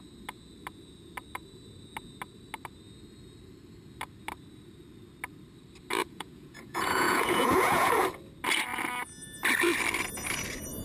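Radio-controlled truggy heard from its onboard camera. It first sits still, with only faint irregular clicks and a faint steady high whine. About six and a half seconds in it drives off, and the loud noise of its drivetrain and tyres on leaf litter and gravel comes in spells, with a brief drop in the middle.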